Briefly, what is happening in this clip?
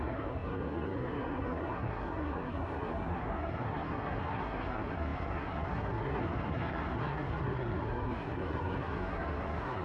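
Jet engines of an Airbus A320-family airliner taxiing, a steady drone, with a low, uneven wind rumble on the microphone underneath.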